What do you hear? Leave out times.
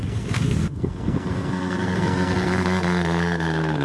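Dirt bike engine running hard and revving up and down.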